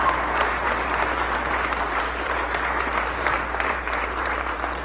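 A small congregation applauding, the clapping fading gradually away.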